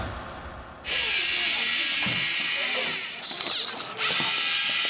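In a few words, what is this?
robot motor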